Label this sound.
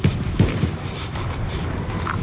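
footsteps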